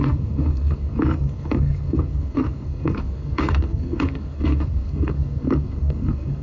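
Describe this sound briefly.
Dry chalk being bitten and chewed.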